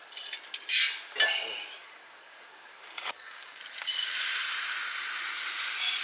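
A steel bowl scraping and clinking as it scoops dry rice from a sack, loudest twice about half a second in. Then dry rice grains pour from the bowl into a metal cooking pot, a steady hiss that lasts about two and a half seconds and stops abruptly near the end.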